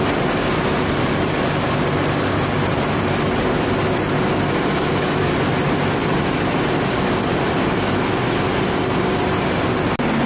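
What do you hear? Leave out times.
Lithium battery recycling machinery running: a dense, steady rushing noise with a faint steady hum.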